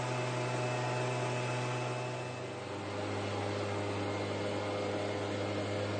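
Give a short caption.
Leaf blower running steadily, blowing debris off the strawberry rows.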